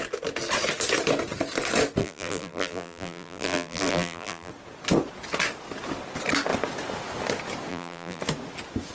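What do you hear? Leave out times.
Clear plastic blister packaging crinkling and crackling as a toy set is handled and pulled out of its cardboard box, in irregular bouts of loud crackles.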